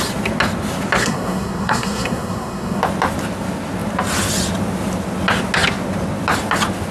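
Chalk on a chalkboard: faint, scattered taps and short scratching strokes as straight lines are drawn, over a steady low hum.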